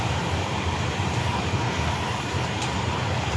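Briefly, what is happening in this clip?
Steady machinery and airflow drone on a Boeing 777 flight deck while its systems run for ground functional checks, with a strong low hum and a faint steady tone above it. A few faint ticks come through.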